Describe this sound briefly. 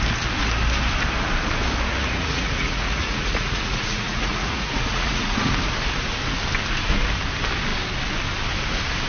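Steady rain falling, with scattered sharp drips.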